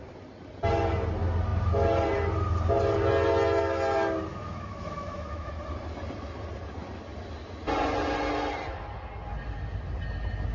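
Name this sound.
train horn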